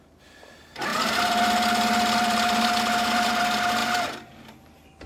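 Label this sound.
sewing machine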